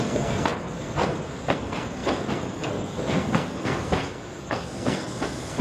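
Electric train running over a steel river bridge, heard from inside the carriage: a steady rumble with irregular clicks and knocks of the wheels over rail joints.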